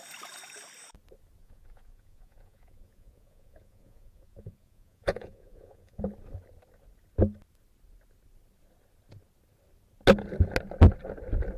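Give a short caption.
Muffled underwater sound of a river: a steady low rumble of moving water, with scattered sharp knocks and clicks.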